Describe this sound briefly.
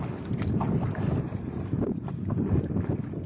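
Wind buffeting the microphone over water lapping and splashing around a floating bamboo raft as it is paddled with a long bamboo pole, with a few short knocks or splashes scattered through.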